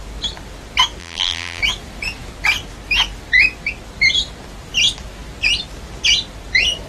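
Month-old lovebird chick giving short, faint chirps, about two a second, in a steady series.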